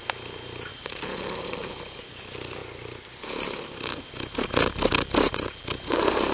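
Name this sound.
cat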